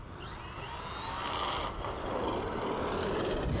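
Traxxas Maxx RC truck's electric motor whining, rising in pitch as it accelerates and getting louder as it drives on the street.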